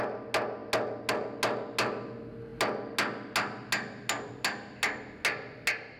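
Hammer blows on steel, about three a second with a brief pause partway, each one ringing: a new pin being driven into a loader bucket cylinder's spherical bushing, where it is binding.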